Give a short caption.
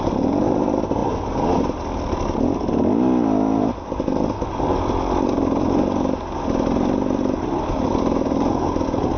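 Off-road dirt bike engine ridden on a rough trail, its revs rising and falling constantly with the throttle, with quick rising blips of revs here and there.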